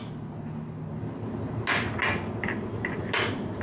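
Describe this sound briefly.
Metal spoon clinking against a plate and a steel mixer-grinder jar while seeds are scraped into the jar.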